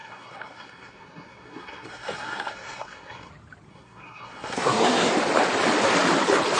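Sea surf: waves washing in, swelling to a loud breaking wave about four seconds in and then easing off, with a few short high cries over it.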